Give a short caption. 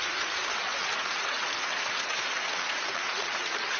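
Large audience applauding: dense, steady clapping that holds at an even level.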